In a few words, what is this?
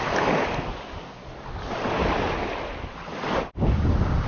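wind and waves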